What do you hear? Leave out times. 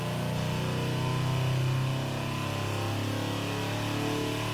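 383 cubic-inch V8 with a multi-port fuel injection system running on an engine dyno during volumetric efficiency calibration, its note shifting in steps as the engine speed is held and changed.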